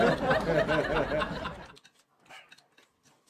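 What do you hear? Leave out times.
Eating at a table: faint, scattered clicks of chopsticks on plates.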